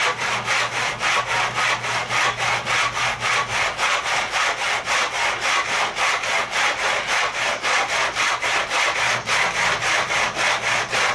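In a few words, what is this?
hand saw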